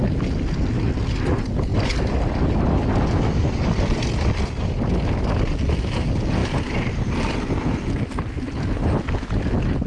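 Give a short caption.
Wind rushing over the microphone and mountain bike tyres rolling over dirt singletrack, a steady low rumble with scattered clicks and rattles from the bike over bumps.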